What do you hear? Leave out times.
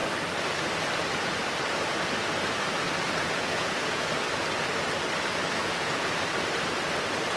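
Small mountain stream rushing in a steady cascade over mossy boulders: an even, unbroken sound of falling water.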